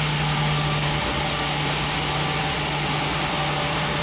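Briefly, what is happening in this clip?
Large band sawmill running, a steady loud machine hum with a hiss on top.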